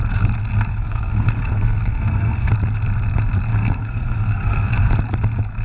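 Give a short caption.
Steady rumble of wind and rolling noise on an action camera's microphone while riding a mountain bike along a rough dirt track, with scattered clicks and rattles from the bumps.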